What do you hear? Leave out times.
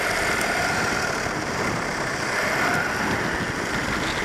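Onboard sound of a 1/10-scale 4x4 RC short-course truck driving on asphalt: a steady rush of tyre and wind noise with the drivetrain's whine rising and falling as the throttle changes.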